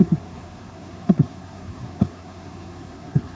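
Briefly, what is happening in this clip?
A handful of short, soft clicks at irregular intervals over a low steady room hum, from a computer mouse being clicked while an on-screen video frame is dragged and resized.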